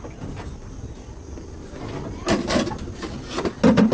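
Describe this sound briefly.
Dishes being hand-washed: utensils scrubbed by hand, with a steady rubbing sound.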